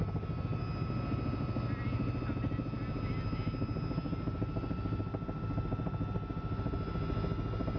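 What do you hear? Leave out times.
Helicopter engine and rotor running steadily, heard from inside the cabin as a loud, even drone.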